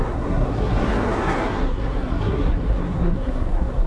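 Vehicle driving noise heard through a dashcam inside the cab: a steady low rumble of engine and tyres with wind noise, swelling briefly about a second in.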